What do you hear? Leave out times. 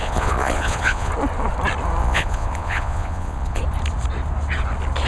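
Dogs playing outdoors, giving short yips and whines.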